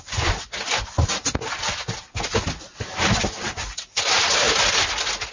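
Cardboard box flaps being pulled open and plastic wrapping rustled by hand during unpacking, with scattered handling knocks, the sharpest about a second in. A longer rustle of plastic sheeting comes near the end.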